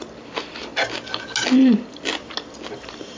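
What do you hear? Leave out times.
Close-miked chewing and small wet mouth clicks of someone eating.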